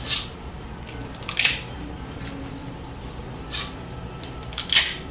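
Metal cookie scoop scraping and clicking as portions of cookie dough are levelled and released onto a parchment-lined sheet pan, in about five short, sharp strokes.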